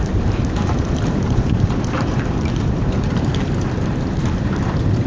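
Steady rain falling, an even hiss with scattered drops ticking close to the microphone.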